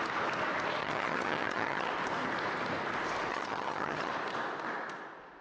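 Applause from a crowd of people clapping, steady and loud, then dying away over the last second or so.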